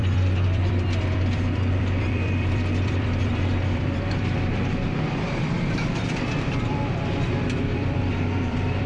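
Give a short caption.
Tractor's diesel engine running steadily under load while pulling a seedbed cultivator, heard from inside the cab over a constant mechanical rattle.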